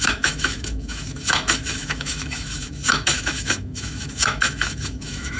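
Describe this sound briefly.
A deck of oracle cards being shuffled by hand.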